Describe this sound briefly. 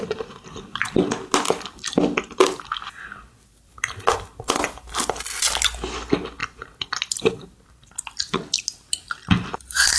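Close-up crunching and chewing of a frozen wax-bottle candy (Nik-L-Nip): irregular clusters of sharp crackling bites and chews with short pauses between them.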